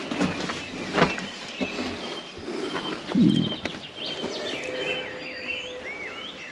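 Footsteps scuffing over loose rubble, a few irregular steps, with small birds singing; the birdsong is clearest near the end.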